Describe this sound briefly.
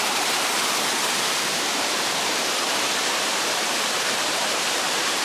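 A waterfall, with water pouring over rocks into a pool: a steady, even rush that does not change.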